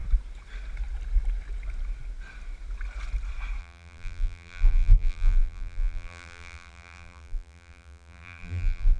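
Water sloshing and lapping around a floating pack and the camera on it as a person swims, with low rumbling thumps of water against the camera housing, strongest about halfway through.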